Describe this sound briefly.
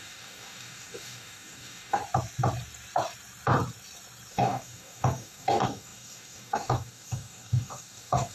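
Wooden spatula knocking and scraping against a nonstick wok while stir-frying meat and vegetables, with a faint sizzle underneath.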